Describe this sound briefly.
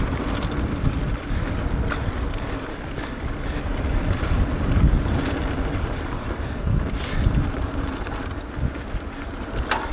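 Mountain bike riding down a dirt trail.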